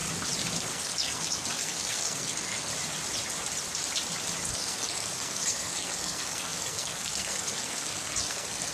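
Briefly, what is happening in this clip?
Steady rain falling, with many small drop ticks.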